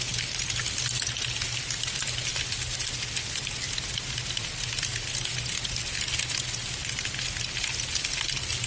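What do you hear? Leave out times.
Falling snow pattering: a dense, steady crackle of fine ticks, with a faint low hum underneath.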